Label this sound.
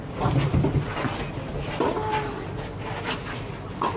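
knock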